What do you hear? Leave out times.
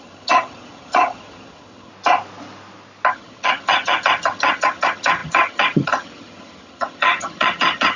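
Chef's knife chopping shallot on a cutting board: a few single knocks.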